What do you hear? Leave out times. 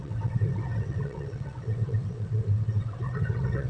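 Truck diesel engine idling, a steady low rumble heard from inside the cab, while its air compressor charges the brake air system to about 9 bar.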